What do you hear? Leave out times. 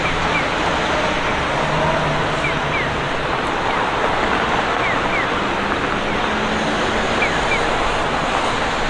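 City street traffic: a steady rush of passing cars.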